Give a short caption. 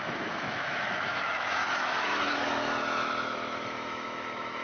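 A three-wheeler auto-rickshaw drives past close by.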